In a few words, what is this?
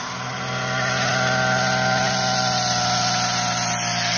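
engine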